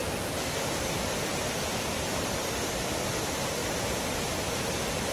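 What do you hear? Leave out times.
Steady rush of fast-flowing mountain stream water.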